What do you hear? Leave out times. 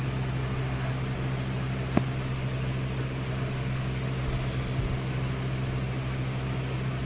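Steady low hum with an even hiss.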